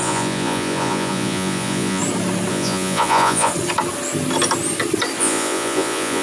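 Open-end wrench on a hydraulic hose flare fitting being tightened: a scattering of small metal clicks and clinks from about three seconds in.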